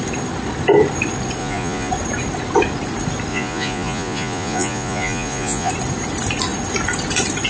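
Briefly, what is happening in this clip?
Shrimp simmering in 7-Up in a frying pan: faint bubbling and popping of the boiling liquid, with a few soft knocks from a wooden spatula stirring.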